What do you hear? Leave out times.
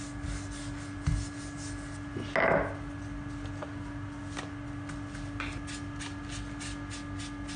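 Wooden rolling pin rolling out dough on a floured granite counter.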